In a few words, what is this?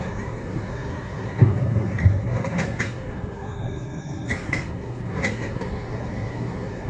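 garbage truck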